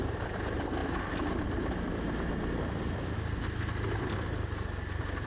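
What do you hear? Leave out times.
Motorcycle running at low speed over a rough dirt track, a steady engine rumble heard from the rider's seat, with a person's voice going on over it throughout.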